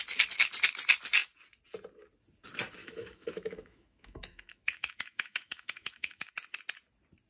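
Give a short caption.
Fast typing on a Minivan 40% mechanical keyboard, in several bursts of rapid keystrokes separated by short pauses.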